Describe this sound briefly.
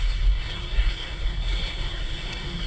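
Enduro motorcycle engine running under load while riding a dirt trail, picked up by an onboard camera, with heavy low rumbling buffeting on the microphone. A few sharp knocks cut through.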